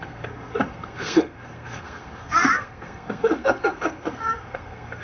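Young children laughing and a toddler babbling during play, with a high squeal about two and a half seconds in followed by a quick run of laughs.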